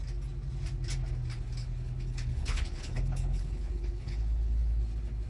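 A motor vehicle's engine running steadily, with scattered clicks and knocks over it.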